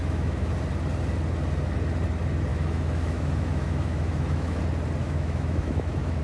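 Inboard or outboard engine of a Weekend 820 motor cruiser running steadily under way: a constant low hum with an even hiss above it.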